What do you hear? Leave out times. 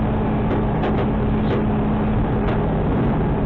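Automated side-loader garbage truck running as it drives, heard from inside its hopper.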